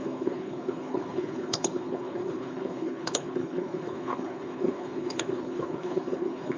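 Computer mouse button clicks: three sharp clicks about one and a half, three, and five seconds in, each a quick double snap of press and release, and a fainter one near the end, over a faint steady hum.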